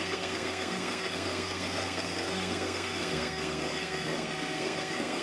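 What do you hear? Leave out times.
Electric hand mixer running steadily, its beaters whisking eggs and sugar into a foamy batter in a plastic bowl.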